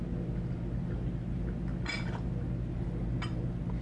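Low steady room hum with a single sharp clink about halfway through, a ceramic pitcher knocking against a glass mug during a pour of hot water, and a fainter tap near the end.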